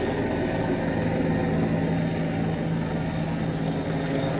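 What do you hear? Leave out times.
A loud, steady mechanical drone holding a constant pitch, over a rushing noise.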